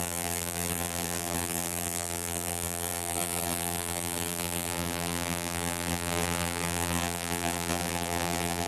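Steady loud hum of running heavy machinery: a low drone with a higher steady tone over a broad rushing noise, briefly easing about five seconds in.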